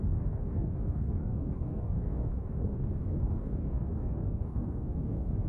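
Steady low rumbling noise, swelling up just before and then holding even, with no distinct impacts.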